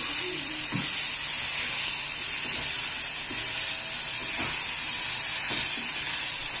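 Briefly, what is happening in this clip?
Small onions, tomatoes and garlic sizzling steadily in hot oil in an aluminium kadai while a steel ladle stirs them, with a few faint knocks of the ladle against the pan.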